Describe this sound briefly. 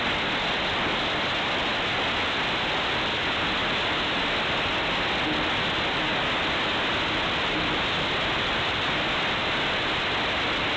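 Steady loud rushing hiss of airflow over a small camera mounted under the wing of a model aircraft in flight. A faint hum comes and goes beneath it.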